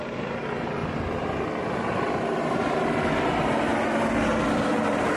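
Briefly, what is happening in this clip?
Helicopter flying overhead.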